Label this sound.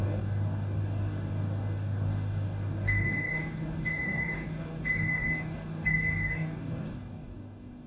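microwave oven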